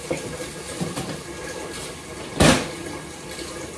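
A single sharp clack of something hard being knocked or set down, a little over halfway through, with a few faint knocks and handling sounds before it.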